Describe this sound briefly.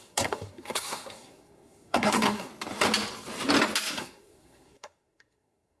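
Kitchen handling sounds: plastic containers and lids knocked and set down on a countertop in several separate bursts, with water poured into a plastic pint container.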